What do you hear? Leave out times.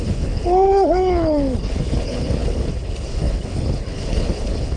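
Wind buffeting the microphone of a camera riding on a fatbike moving over a snowy trail, a steady low rumble.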